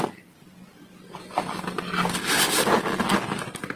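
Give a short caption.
Cardboard product box being handled and turned in the hands: irregular scrapes, rubs and light knocks of varying loudness.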